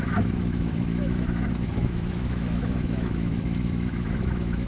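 Motorboat engine running steadily with an even low drone.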